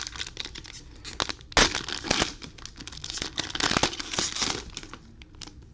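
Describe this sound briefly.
Foil trading-card pack wrappers being torn open and crinkled by hand.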